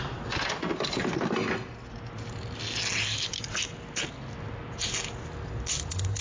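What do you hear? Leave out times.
Trapped air and coolant hissing and spitting out of an opened bleed point on a pressurized intercooler coolant circuit, with crackling clicks through it: air still being purged from the system.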